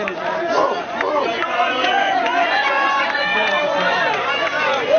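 Trackside spectators yelling and cheering for the runners, many voices overlapping, some shouts drawn out.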